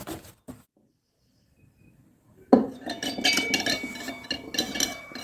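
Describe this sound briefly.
Cardboard box flaps rustling and being pulled open, with sharp clicks and crackles. After a pause, metallic clinking and rattling as a new Wanbao refrigerator compressor's steel shell and copper tube stubs are handled.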